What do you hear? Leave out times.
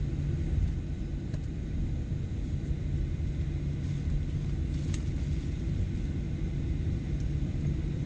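Cabin noise of a Boeing airliner taxiing after landing: the jet engines at taxi idle give a steady rumble.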